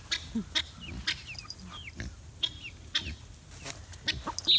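Chickens clucking and giving short chirps as they feed, with scattered sharp clicks among the calls.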